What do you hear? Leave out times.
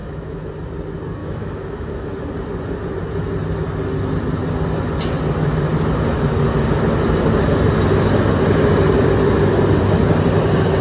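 Diesel locomotive of a passenger express pulling into the station.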